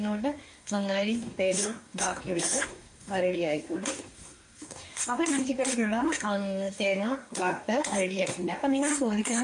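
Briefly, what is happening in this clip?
A metal spatula scrapes and clinks against a steel kadai over and over as dry-fried chopped ginger is stirred. A woman's voice talks over it through most of the stretch.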